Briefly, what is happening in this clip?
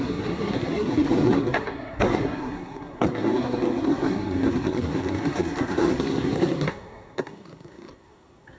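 Skateboard wheels rolling over concrete and brick paving, broken by sharp clacks of the board popping and landing.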